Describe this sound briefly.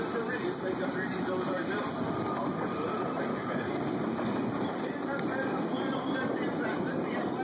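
Excursion train rolling across a trestle.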